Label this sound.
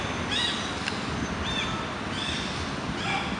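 animal call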